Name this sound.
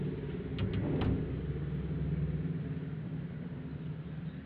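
vehicle engine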